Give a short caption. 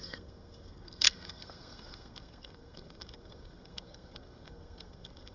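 Fishing cast from a boat.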